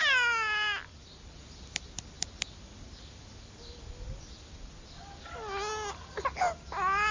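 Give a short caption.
Myna bird mimicking a human baby's cry: a short whimper.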